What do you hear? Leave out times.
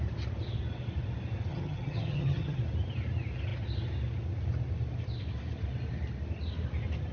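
Small birds chirping in short scattered calls over a steady low rumble.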